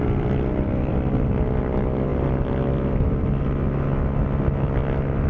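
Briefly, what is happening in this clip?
Honda CG Fan 150's single-cylinder four-stroke engine running hard at steady high revs through a Torbal Racing aftermarket exhaust while the bike cruises at highway speed.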